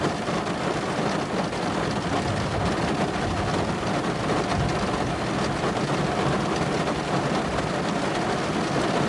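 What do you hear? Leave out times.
Steady rain falling on a car, heard from inside the cabin: an even, unbroken wash of rain on the roof and glass, muffled by the car body.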